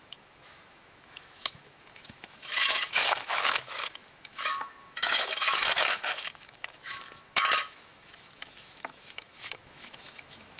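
Steel shovel blade scraping and clinking through stony soil in several short bursts, the loudest near the middle, some with a faint metallic ring.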